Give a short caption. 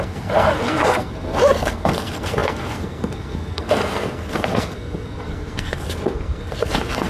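Zippers on a Topeak MTX Trunk Bag DXP pannier pulled open and shut in a series of short runs.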